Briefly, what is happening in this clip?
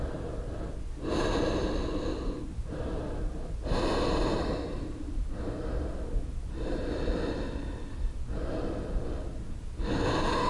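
A woman breathing audibly while holding a yoga pose.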